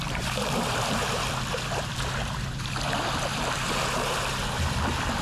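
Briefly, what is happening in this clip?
Tohatsu M 9.8 two-stroke outboard running, with water rushing and splashing along the inflatable PVC boat's hull.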